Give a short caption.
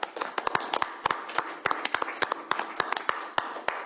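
A small group applauding.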